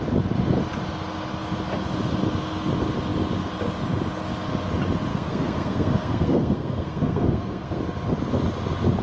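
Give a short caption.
Waryński M-150H tracked hydraulic excavator's diesel engine running while it digs.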